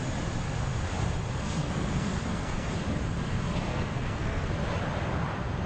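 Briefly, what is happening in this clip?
Airbus A320 with IAE V2500 engines at takeoff power, a loud continuous jet engine noise through the takeoff roll and liftoff.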